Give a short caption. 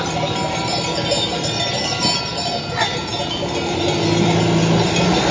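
Many small bells on a grazing flock of sheep and goats, clinking and ringing steadily.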